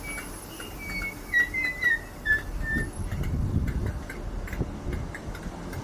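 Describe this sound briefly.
Merseyrail electric train moving slowly along the platform with a low, steady rumble.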